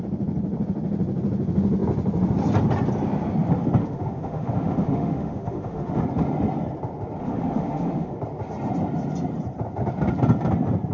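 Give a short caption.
A train passing.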